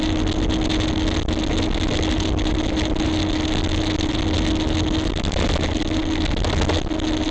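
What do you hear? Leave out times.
Loud, steady riding noise from a camera mounted on a moving e-bike: rumble of wind and road on the microphone with a constant hum running through it.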